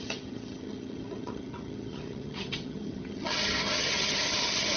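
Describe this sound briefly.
Termite foaming rig injecting termiticide foam: a steady machine hum, a few valve clicks.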